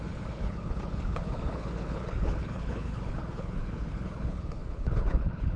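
Riding on a motorbike or scooter: a steady low rumble of engine and tyres with wind on the microphone, getting louder and gustier near the end.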